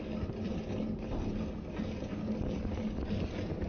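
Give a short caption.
Cow being milked by hand: repeated streams of milk squirting from the teats into a steel bucket of frothy milk, over a steady low hum.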